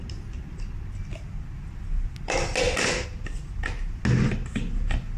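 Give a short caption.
Hard plastic parts of an INSE N6 cordless vacuum's dust cup and filters knocking and clicking against each other as they are handled and fitted together.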